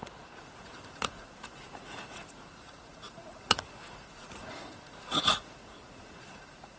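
A few light clicks and taps over a faint hiss: one at about a second and a half, a sharper one about three and a half seconds in, and a short cluster of clicks near six seconds.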